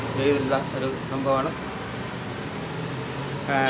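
A man speaking in short phrases, with a pause in the middle, over a steady low background hum.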